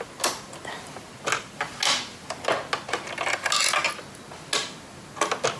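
Scattered small clicks and taps of a screwdriver and metal presser-foot holder as the presser-foot attachment is unscrewed and taken off a Juki sewing machine, with a brief scraping rustle a little past the middle.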